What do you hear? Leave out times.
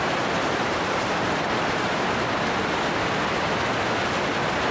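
Steady rush of wind on the microphone of a camera mounted on a moving motorcycle, with no clear engine note standing out.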